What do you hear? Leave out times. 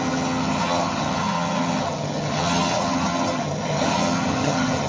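Engine and propeller of a radio-controlled Edge 540 aerobatic model plane holding a nose-up hover. The engine speed keeps rising and falling as the throttle is worked to hold the plane in place, with a few short stretches at a steady pitch.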